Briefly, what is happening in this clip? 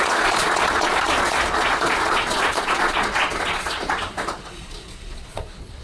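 Audience applauding.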